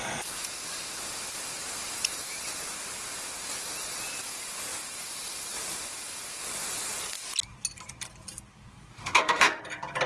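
Propane torch flame hissing steadily, heating a seized exhaust oxygen sensor to expand the metal so it can be broken free. The hiss stops abruptly about seven and a half seconds in, followed by a few light knocks and clicks of handling near the sensor.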